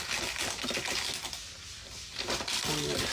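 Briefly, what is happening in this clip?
Hard plastic phone cases clattering and clicking against each other and a clear plastic storage box as they are rummaged through by hand, in irregular bursts of sharp knocks.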